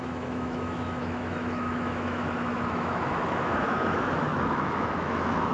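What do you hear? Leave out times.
A car driving past on the street.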